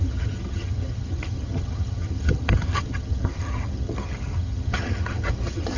Jamieson & Smith, Shetland Islands, UK - Ella making up shade cards
This is the sound of Ella assembling shade cards for prospective buyers of Shetland wool. Jamieson & Smith stock an amazing number of different shades, and distant buyers need to be able to see tiny samples of all of these. What you can hear is Ella taking balls of the different shades out of a plastic storage bag, cutting small lengths of them, and then tying them onto pieces of card with the shade numbers corresponding to the shades written on them. The sound in Jamieson & Smith is lovely; a mellow, woody tone, with the softness of a place that is stacked floor to ceiling with amazing knitted things and objects comprised of wool.
6 August 2013, 15:48